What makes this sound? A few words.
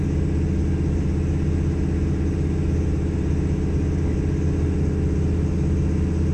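train engine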